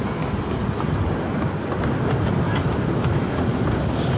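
Exmoor Steam Railway-built 0-4-2T 10¼-inch-gauge steam locomotive 'Peggy' and its coaches running slowly past, with a steady rumble of wheels on track and scattered clicks. A hiss comes in near the end.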